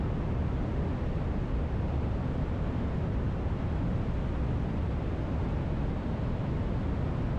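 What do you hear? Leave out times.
Glacier-meltwater waterfall rushing: a loud, steady rush of falling water, strongest in the deep low end.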